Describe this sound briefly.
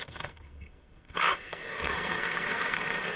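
Plastic piping bag being handled and snipped open with scissors, with scattered clicks and rustles.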